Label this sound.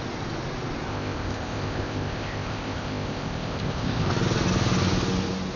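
road traffic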